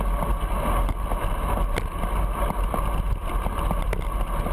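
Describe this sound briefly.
Steady rush of wind buffeting the microphone of a camera on a moving bicycle, with road and passing-traffic rumble underneath.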